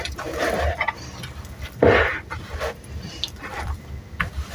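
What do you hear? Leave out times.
Hands kneading soft dough in a plastic bowl: irregular squishing and slapping.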